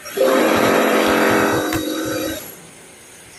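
A person yawning: a drawn-out, breathy voiced yawn that starts just under half a second in and lasts about two seconds. Faint laptop keyboard taps lie beneath it.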